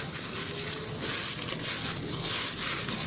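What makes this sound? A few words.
sponge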